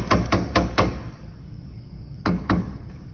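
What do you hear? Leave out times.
A spatula knocking against the side of a metal cooking pot.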